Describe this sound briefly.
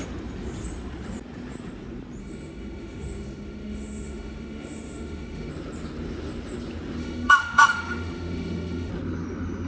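A vintage R1-9 New York City subway train rumbling and clattering past on the tracks.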